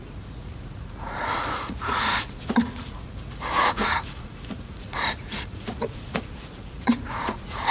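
A person's soft breaths and sighs, a few short exhales spread over several seconds. A sharp tap or click comes about two and a half seconds in and another about seven seconds in.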